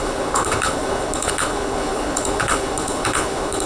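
A string of light, irregular clicks from a computer mouse and keyboard as chart drawings and indicators are deleted.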